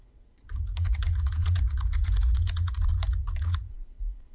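Typing on a computer keyboard: a fast run of keystrokes, with a dull thud under each one, starting about a second in and stopping just before the end.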